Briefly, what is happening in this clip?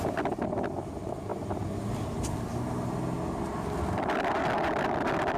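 Road noise heard from inside a moving car.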